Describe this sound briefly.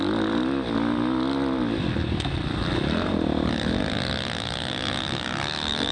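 Motocross bike engine heard from a camera mounted on the bike, revving up and falling back over and over as the rider works through the gears on the track.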